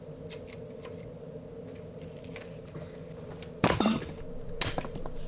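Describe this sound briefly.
A hand saw cutting through a green branch in rapid back-and-forth strokes.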